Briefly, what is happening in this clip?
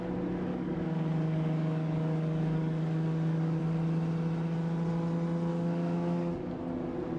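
Cockpit sound of a 1963 Jaguar E-type's straight-six racing engine under hard throttle.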